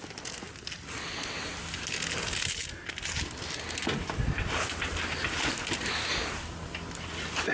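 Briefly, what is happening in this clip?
Steel chain clinking and rattling, with scattered sharp metal knocks as the chain is worked under load to drag a steel trailer-frame bridge. A faint steady low hum runs underneath.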